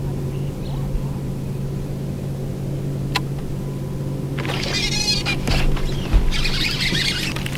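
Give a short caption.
Baitcasting reel and fishing line during a hookset on a bass: a single click.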